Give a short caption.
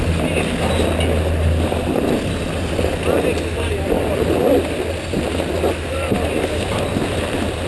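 Wind buffeting the microphone on a moving chairlift.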